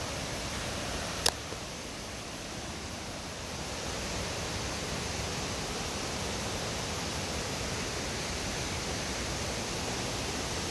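Steady rushing roar of the Kaminari-daki waterfall, a falling water column about 30 m high, heard from the path above it and growing a little louder about three and a half seconds in. A single sharp click about one and a half seconds in.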